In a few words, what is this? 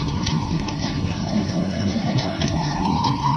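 siren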